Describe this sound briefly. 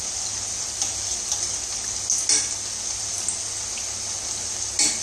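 Potato samosas sizzling steadily as they fry in hot oil in a stainless steel pan. A few sharp clicks of a fork against the pan come as they are turned.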